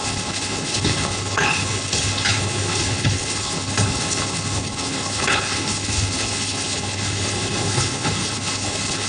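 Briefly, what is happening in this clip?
Wild boar sausage, onion and leek sizzling in a stainless steel pot as white wine cooks off, under a steady hiss.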